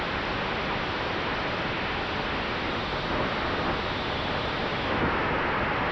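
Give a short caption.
Steady, loud wind rush from air streaming over the onboard camera of a flying E-flite P-47D RC model. A faint steady tone underneath comes from its brushless electric motor and propeller in flight.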